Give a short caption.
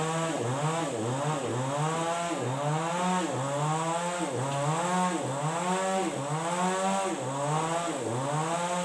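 Two-stroke chainsaw running at high throttle while cutting a tree limb.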